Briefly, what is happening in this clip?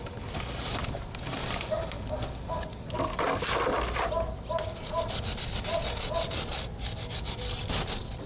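Stiff brush scrubbing a greasy motorcycle drive chain and its rear sprocket in runs of quick back-and-forth strokes, with short pauses between runs.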